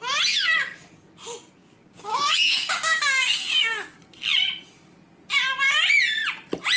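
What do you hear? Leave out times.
A baby laughing hard: bouts of rapid, high-pitched belly laughs broken by short pauses.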